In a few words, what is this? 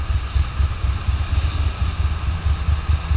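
motorcycle engine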